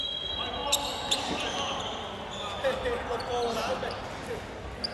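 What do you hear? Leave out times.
Ambience of an indoor basketball game in a large echoing hall: players' voices and a basketball bouncing on the hardwood court.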